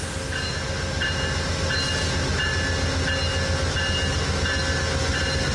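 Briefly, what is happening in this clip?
Amtrak P42DC diesel-electric locomotive moving a passenger train, with a steady low engine rumble and wheel noise on the rails.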